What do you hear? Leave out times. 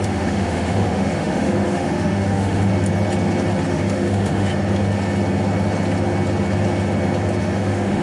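Steady low drone of a ferry's engines heard inside a passenger cabin.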